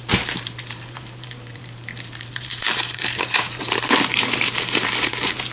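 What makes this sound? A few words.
plastic wrapper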